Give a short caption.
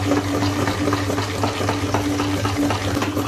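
Meat grinder running with a steady motor hum as its auger churns ice cream through the plate.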